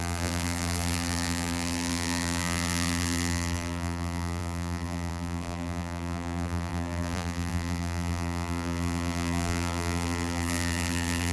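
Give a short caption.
Heavy diesel engines of dump trucks and a tracked excavator running steadily, with the level swelling a little now and then.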